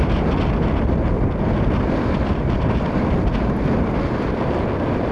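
Wind buffeting the camera's microphone: a steady, loud low rumble of noise.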